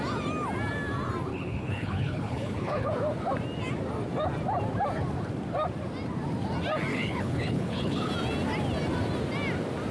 Boardwalk, Toronto, ON, Canada - WLD 2018: Woodbine Beach
Sunbathers, waves, etc, at Woodbine Beach, east Toronto.
18 July 2018, 15:07